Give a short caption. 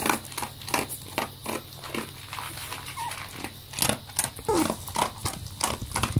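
Dogs eating dry kibble from a large metal basin: a quick, irregular run of crunches and clicks as they chew and push through the pellets.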